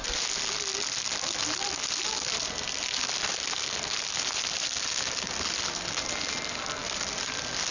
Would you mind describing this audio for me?
Some rustling of plastic packing in a shop.